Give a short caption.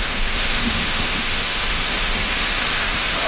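Ground venison and pork belly frying in a cast iron skillet over hot coals, a steady sizzling hiss with a couple of faint pops.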